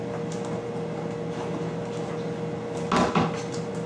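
Puppies bumping into their play toys: a quick pair of sharp knocks and clatter about three seconds in and another knock near the end, over a steady hum.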